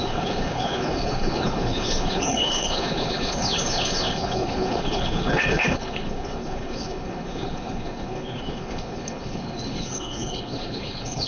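Small songbirds singing in the background, repeating quick runs of high down-slurred notes over a steady outdoor hum. A brief noise burst about five and a half seconds in.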